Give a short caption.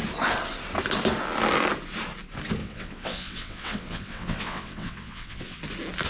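Vinyl seat cover being pulled and tucked over a car rear seat bottom's foam and metal frame: rustling and scraping of the material, with a few sharp knocks.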